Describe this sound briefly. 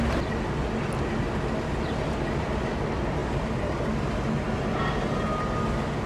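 Outdoor machinery noise from idling engines, a steady low hum.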